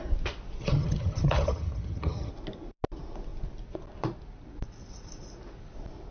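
Handling noise from a phone camera being moved and set in place: a run of knocks and rubbing against the microphone, loudest in the first two seconds, then a few lighter clicks. The sound cuts out for a moment about three seconds in.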